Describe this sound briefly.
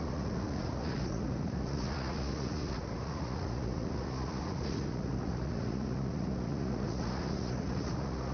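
Steady, loud rush of airflow over a wingsuit pilot in freefall, buffeting the microphone as wind noise, with a slight flutter.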